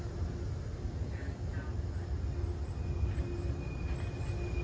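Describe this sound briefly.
Metro-North electric multiple-unit train pulling into the station and braking, its motors winding down in a falling whine.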